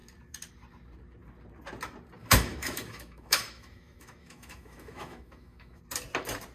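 Scattered clicks and snaps of hard plastic as the transit retainers that hold a Traxxas X-Maxx RC truck's suspension compressed are worked off by hand with a tool. The loudest is a sharp snap with a low thump about two seconds in, followed by a knock about a second later and a few quicker clicks near the end.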